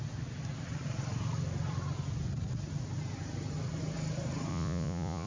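A steady low motor drone with an even hiss over it, holding the same level throughout.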